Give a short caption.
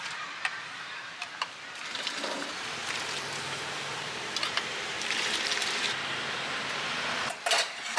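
Clinks and knocks of a metal soup ladle against bowls and a pot over a steady hiss of a busy street-food stall.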